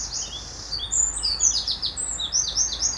Anneville-Ambourville, France - Wren bird
A wren bird is unhappy we travel by this way and sings loudly to spread us.